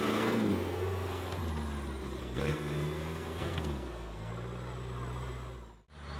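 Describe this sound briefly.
Off-road trial buggy engines revving hard and repeatedly.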